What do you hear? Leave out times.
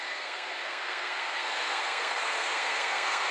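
Slow-moving train, an HD300 hybrid shunting locomotive pushing an EF66 electric locomotive and a container flat wagon, rolling on curved track with steady running noise.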